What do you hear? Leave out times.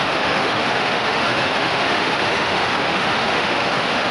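Fairly heavy rain falling steadily on the street and surrounding surfaces, an even hiss with no breaks.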